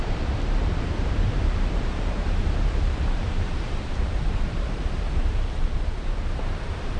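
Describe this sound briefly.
Rushing of a rocky mountain stream tumbling over boulders, a steady even roar of water.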